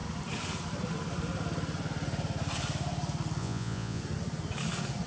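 A small engine running steadily with a low, fast pulse. A short hiss sounds three times, about two seconds apart.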